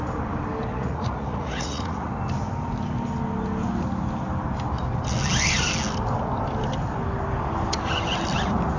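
A spinning reel being wound against a hooked red drum, under a steady low rumble, with three short hissing bursts about one and a half, five and a half and eight and a half seconds in.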